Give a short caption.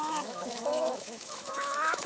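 A flock of chickens, Brahmas among them, clucking in short calls as they crowd in to be hand-fed.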